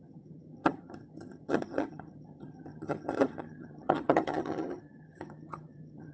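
Kitchen knife chopping small pieces of food on a hard tabletop: a single sharp knock about half a second in, then quick clusters of knife taps, and two last separate taps near the end.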